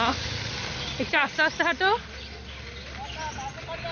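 A high-pitched voice in short, wavering phrases: one right at the start, then four quick syllables a little over a second in, over a steady low rumble.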